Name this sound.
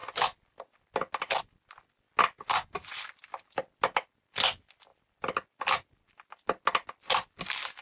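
slime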